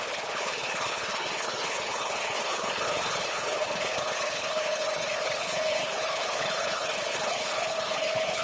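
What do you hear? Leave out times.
Motor Sich MB-8 walk-behind tractor's engine running steadily under load as it pulls a plough through the soil.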